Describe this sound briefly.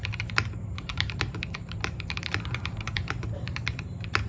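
Continuous typing on a Neo G67 Element mechanical keyboard fitted with KTT Mint linear switches and Cherry-profile keycaps.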